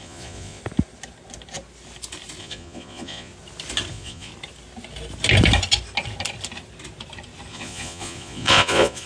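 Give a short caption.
Hand-handling of doorbell wires and plastic twist-on wire nuts: scattered small clicks, rustles and knocks.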